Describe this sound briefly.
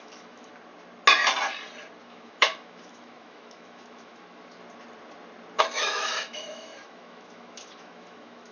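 A metal spoon clanking and scraping against a metal skillet and baking pan as vegetables are spooned out and spread.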